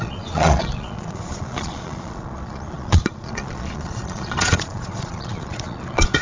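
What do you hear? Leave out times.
Concrete blocks knocking and scraping against each other and the loosened mortar as they are worked free of a cracked block wall and lifted off by hand: irregular sharp knocks.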